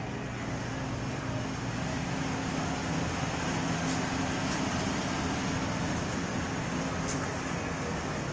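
Steady low hum and rushing room tone of an empty restaurant, with no diners' voices or clatter, and a faint tick twice.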